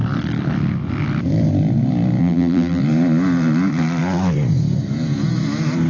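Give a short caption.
Motocross dirt bike engines racing close by, revving up and falling off again and again as the riders work the throttle through the turns.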